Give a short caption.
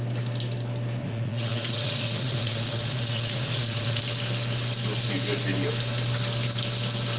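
Tap water running from a wall-mounted utility-sink faucet onto a sock being rinsed by hand.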